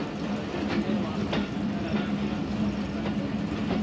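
A train standing at a station with its diesel engine idling in a steady hum, with a few short clicks or knocks over it.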